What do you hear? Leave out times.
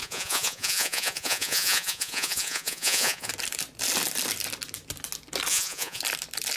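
Foil wrappers of 2019 Bowman Jumbo baseball card packs crinkling and tearing as the packs are handled and ripped open. It is a near-continuous rustle broken by a few short pauses.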